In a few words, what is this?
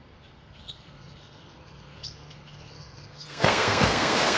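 reversing alarm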